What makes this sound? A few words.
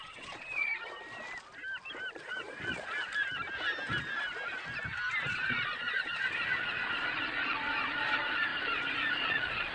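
bird flock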